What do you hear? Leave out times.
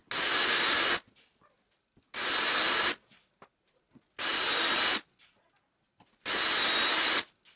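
Cordless drill boring into tile.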